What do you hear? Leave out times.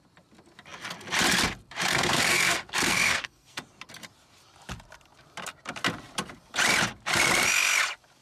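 DeWalt brushless cordless reciprocating saw cutting into a car dashboard, its motor whining under load. It runs in bursts.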